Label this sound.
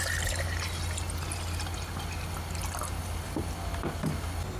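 water pouring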